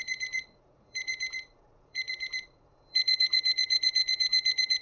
Sound effects > Objects / House appliances
ALRMClok-Blue Snowball Microphone, CU Travel Alarm Clock, Beeping In Various Intensities, Speeds Nicholas Judy TDC
A travel alarm clock beeping in various intensities and speeds.
alarm, beeping, Blue-brand, Blue-Snowball, clock, intensities, speeds, travel, various